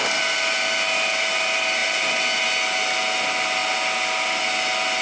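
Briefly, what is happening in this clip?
East Rail Line electric multiple-unit train standing at a platform, giving a steady electrical whine of several held tones over a hiss. The pitch neither rises nor falls.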